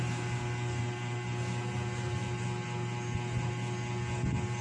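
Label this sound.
mains hum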